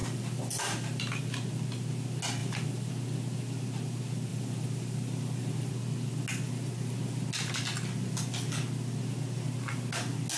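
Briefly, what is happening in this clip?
Large plastic toy building blocks clicking and knocking together as a child handles and presses them onto a stacked tower: scattered short clicks.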